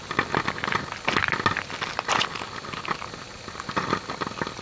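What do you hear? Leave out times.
Footsteps on a dry gravel and cobble river bar.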